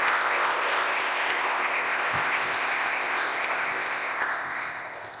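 A roomful of people applauding, steady clapping that fades away over the last second or so.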